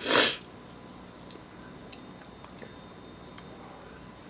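A man eating pizza: a short, loud, breathy puff about half a second in, then faint chewing and small mouth sounds.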